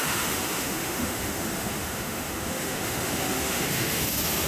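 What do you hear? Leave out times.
Surf breaking and washing up the beach in a steady rush.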